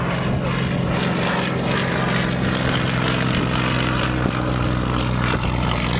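Yak-52's M-14P nine-cylinder radial engine running steadily at full takeoff power, with propeller noise, as the aircraft accelerates down the runway and lifts off.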